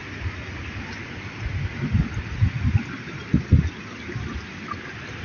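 River water rushing steadily over a low dam and rapids. A few short, dull low thumps come between about one and a half and three and a half seconds in.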